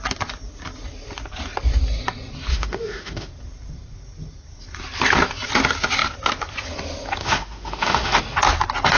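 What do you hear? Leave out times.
Hard clear plastic clamshell packaging of a two-stick DDR5 RAM kit being handled and opened by hand.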